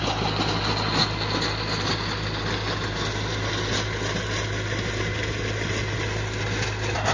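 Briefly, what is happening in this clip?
Force Balwan 500 tractor's four-cylinder direct-injection diesel engine running steadily under load while it drives a rotavator, the rotary blades churning dry cloddy soil with a noisy rumble and scattered clicks.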